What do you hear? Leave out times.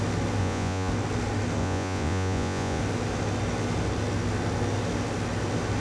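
Steady low electrical hum under a faint, even hiss, with no distinct sounds standing out.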